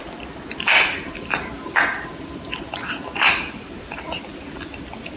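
Cat chewing and crunching on fish. There are four loud, sharp crunches in the first three and a half seconds, with softer chewing clicks between them.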